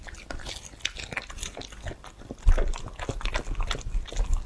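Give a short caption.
A dog eating from a plate close to the microphone: wet licking and lapping, mixed with chewing and crunching of quail eggs and blueberries, in irregular runs of sharp clicks with louder bursts now and then.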